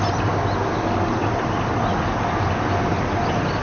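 Steady outdoor background noise with a low hum, and a few short high bird chirps right at the start.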